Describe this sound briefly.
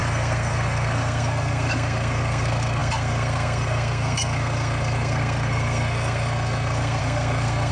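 Crawler loader's engine idling steadily, with a handful of sharp metal clanks as steel fork tines are handled and fitted onto its bucket.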